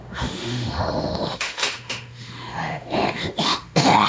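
Animal-like growling from a haunted house dark ride's spooky effects: a run of rough bursts and snarls, loudest near the end.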